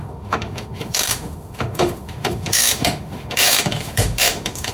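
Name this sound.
ratchet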